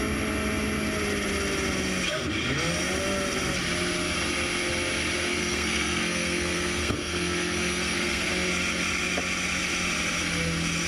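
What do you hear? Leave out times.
Onboard sound of a Formula Offroad buggy's engine held at high revs as the car drives through muddy water, heard from inside the cockpit.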